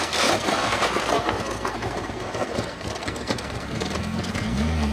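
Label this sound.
motorcycle crash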